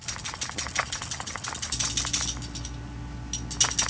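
A small 1950s cereal-premium toy submarine shaken hard by hand to throw out water, making a fast, irregular run of light clicks and rattles that thins out after about two seconds.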